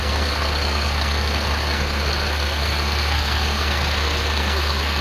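Heavy fire truck engine idling steadily, with a strong low hum under a loud even wash of noise.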